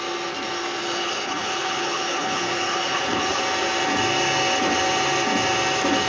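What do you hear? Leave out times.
Zortrax M200 3D printer printing.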